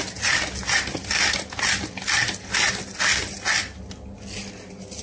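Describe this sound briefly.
Salt being shaken or ground out of a salt container over a bowl of mashed potato.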